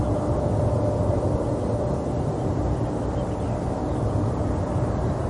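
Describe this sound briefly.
Airbus A380 jet engines running.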